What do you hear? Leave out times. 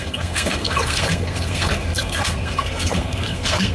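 A small child's hands slapping and patting the water of a kiddie pool.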